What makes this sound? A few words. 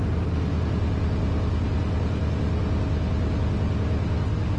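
truck engine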